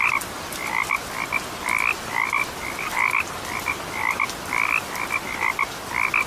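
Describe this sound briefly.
Frogs calling.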